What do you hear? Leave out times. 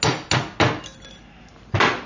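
Hammer blows on a tiller's steel tine assembly, knocking the tines along their shaft.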